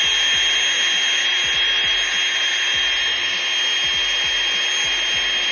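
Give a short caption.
Small handheld electric inflator running steadily with a high whine, blowing air through the valve into a camping air bed that is being inflated.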